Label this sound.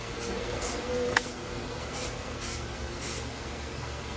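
spray paint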